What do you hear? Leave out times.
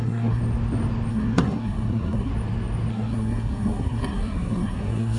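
Engine of a McNeilus rear-loader garbage truck running steadily as the truck rolls slowly along, heard from the rear riding step.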